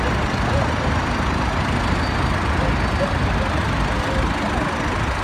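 Steady road-traffic noise with faint snatches of distant voices.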